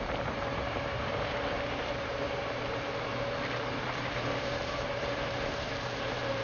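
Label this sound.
vehicle engine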